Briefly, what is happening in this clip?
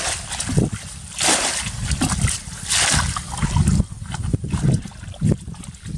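Muddy water scooped up in a plastic bucket and poured out, in repeated irregular splashes and sloshes, over a constant low rumble.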